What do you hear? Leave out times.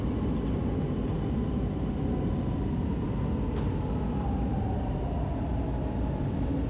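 Steady, loud low rumble of an underground metro station's background noise.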